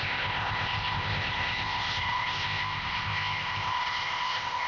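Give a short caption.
Boeing 777's twin turbofan engines at takeoff thrust during the takeoff roll.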